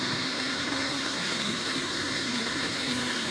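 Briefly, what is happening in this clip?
Supercharged engine of a super modified two-wheel-drive pulling truck at full throttle, hauling the weight-transfer sled.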